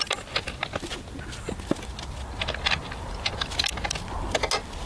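Small metal clicks and clinks of an Allen key and screws as the vibrator assembly is bolted to the motor, irregular sharp taps with the loudest few in the second half. A faint steady whine sets in near the end.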